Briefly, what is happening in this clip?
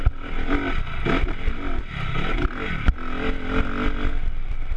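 Honda CRF250R dirt bike's four-stroke single-cylinder engine being ridden hard, revving up and down repeatedly as the throttle is opened and closed, with a steady low wind rumble on the microphone and clatter from the bike over the rough ground.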